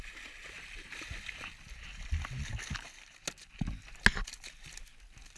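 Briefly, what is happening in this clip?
Water slapping and sloshing against a jet ski's hull while a jigging rod and overhead reel are worked.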